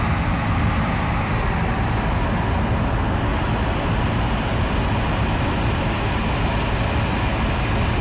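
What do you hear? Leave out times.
Steady cabin noise inside a Cessna 152 in a descent: its four-cylinder Lycoming engine and propeller hum under loud wind rush.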